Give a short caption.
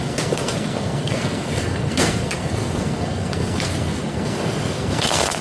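Scattered crackles and snaps of dry leaves and twigs.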